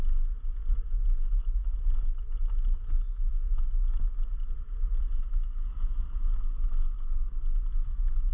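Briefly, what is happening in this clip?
Wind buffeting the microphone of a chest-mounted action camera on a moving electric scooter: a steady low rumble, with scattered rattles and clicks from the scooter running over the road surface.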